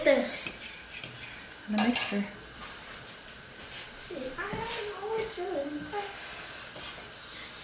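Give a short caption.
Kitchen food-prep sounds: a knife scraping soft cooked food off a wooden cutting board, and utensils clinking and knocking against glass bowls and foil pans. There is low speech at times and a short rushing noise late on.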